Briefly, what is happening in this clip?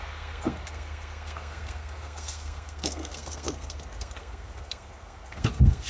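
Hands working on the battery wiring of a wooden-decked miniature electric locomotive: scattered knocks and rustling.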